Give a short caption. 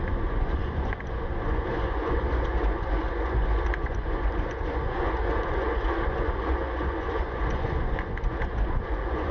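Steady wind rush and rumble on the GoPro camera's microphone of a road bike riding at about 39 km/h, with road noise underneath.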